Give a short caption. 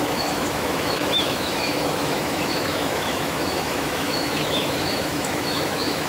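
Small songbirds giving short, thin, high-pitched call notes, scattered irregularly throughout, over faint steady background noise with a low hum.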